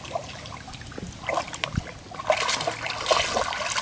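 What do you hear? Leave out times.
A dog wading in shallow lake water, its legs splashing and sloshing.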